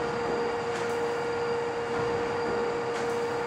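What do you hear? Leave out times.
1915 Crossley Brothers 150 hp single-cylinder gas engine running steadily.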